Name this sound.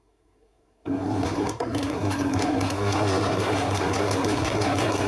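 sewing machine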